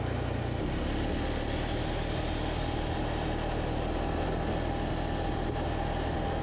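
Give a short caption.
Tracker ATV engine running under way, a steady drone whose pitch steps up or down a few times as the throttle or speed changes.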